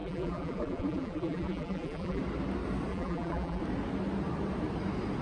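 Steady rumble of trains at a station platform, with a constant low hum and no sudden events.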